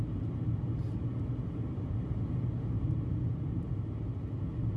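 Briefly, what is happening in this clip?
Steady low rumble of a car driving, heard from inside the cabin: engine and tyre-on-road noise at an even level.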